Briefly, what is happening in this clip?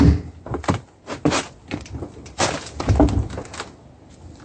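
Irregular thunks and knocks with rustling between them as things are shifted about and set down in a hatchback car's boot.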